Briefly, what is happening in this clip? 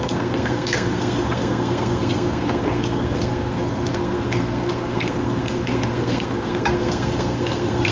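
A utensil stirring a thickening cream of chicken soup in a pot, with frequent light clicks and scrapes of the utensil against the pot over a steady hum.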